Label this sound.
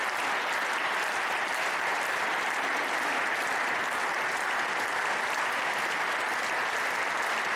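applause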